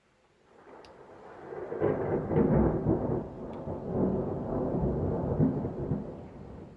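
Thunder from a nearby lightning strike: a rumble builds from about a second in, breaks into heavy rolling claps around two to three seconds in, rolls on and fades away near the end.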